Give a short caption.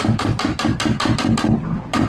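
Cake batter being beaten by hand in a mixing bowl.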